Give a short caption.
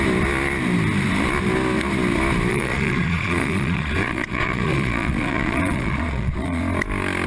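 Honda TRX450R quad's single-cylinder four-stroke engine racing around a motocross track, revving up and down with the throttle and gear changes.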